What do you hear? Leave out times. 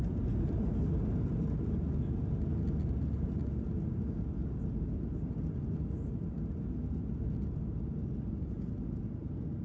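Cabin noise of a Boeing 737 MAX 8 with CFM LEAP-1B engines landing, heard from a window seat: a steady loud rumble of airflow and engines on short final.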